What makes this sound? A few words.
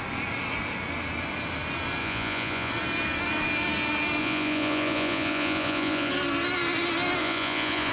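RC boat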